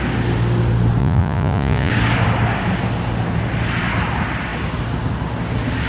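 A steady low drone of distant engine noise, with a rushing hiss that swells and fades every couple of seconds.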